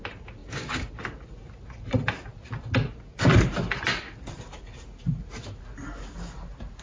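Ceramic subway tile being handled and pressed into place on the wall: scattered light knocks and clicks, with one louder thump about three seconds in.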